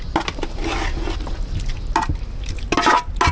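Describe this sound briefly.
A metal ladle scraping and clinking against cooking pots while a thick stew is poured and scraped from one pot into an aluminium pot, with liquid splashing.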